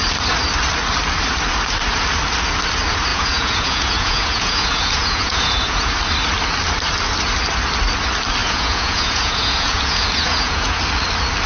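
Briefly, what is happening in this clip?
Steady bubbling hiss of a pot of chicken boiling on a gas stove.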